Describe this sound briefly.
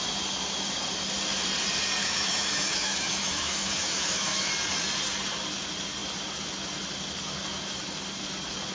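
Large sawmill band saw running with a steady motor hum as its blade cuts through a willow log.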